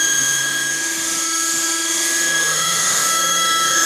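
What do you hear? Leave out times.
Align T-Rex 600N radio-controlled helicopter in flight.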